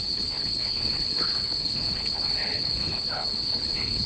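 Cicadas buzzing in the trees, a steady high-pitched drone that does not let up, with faint voices of people in the background.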